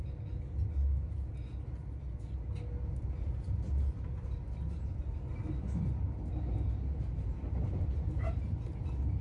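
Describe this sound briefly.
Running noise inside a CrossCountry High Speed Train (InterCity 125) coach on the move: a steady low rumble of wheels on rail.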